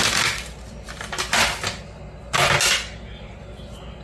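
Sliced almonds pouring from a plastic bag into a bowl: a quick rattle of small clicks at first, then two louder rustles of the bag about a second apart.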